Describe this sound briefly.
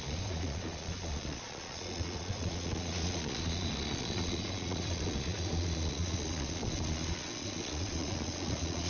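Narrow-gauge steam train running along the track: a steady, loud rumble of wheels on rail with scattered clicks over the rail joints.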